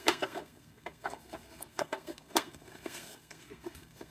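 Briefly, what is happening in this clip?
Corgi working a plastic puzzle dog toy: irregular clicks and knocks of hard toy pieces being shifted and knocked about.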